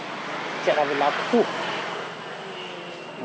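Noise of a passing vehicle swelling to a peak around halfway and easing off, with a few short voice sounds over it just before the peak.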